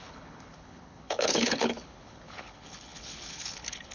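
Dry grass and leaves rustling and crunching as a hand picks a toy car out of them. There is one loud crunch about one and a half seconds in, then lighter rustling.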